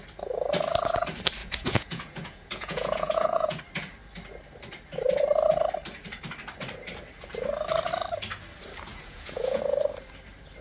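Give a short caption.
Young ginger cat purring.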